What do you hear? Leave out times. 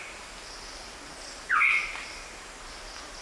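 Black-hooded oriole calling.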